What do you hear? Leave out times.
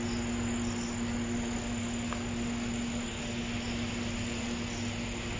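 Crickets trilling steadily in a high, unbroken band.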